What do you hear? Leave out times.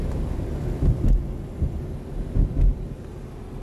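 Car driving, heard from inside the cabin: a steady low rumble of engine and road noise.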